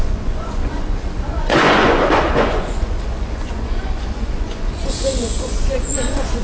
Massy, Gare RER Massy-Palaiseau, passerelle - Gare RER Massy-Palaiseau, Massy, passerelle
France, Massy, RER B
Massy, France, 10 September 2009, 18:35